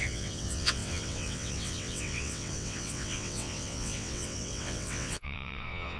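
Steady outdoor insect chorus, an even high-pitched buzz of crickets, with a single short click about half a second in. The background changes abruptly about five seconds in.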